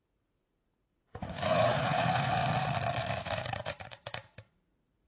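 A large crackling-ball firecracker going off inside a closed iron jerry can: after a silence, a sudden loud burst of dense crackling and hissing about a second in, with a steady tone running through it, lasting about three seconds and breaking up into a few sharp cracks, then one last crack.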